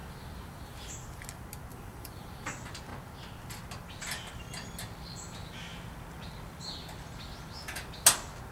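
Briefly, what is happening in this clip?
Scattered sharp clicks and knocks of metal grill parts and bolts being handled during assembly, four of them much louder than the rest, with birds chirping in the background.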